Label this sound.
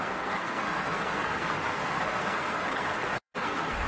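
rain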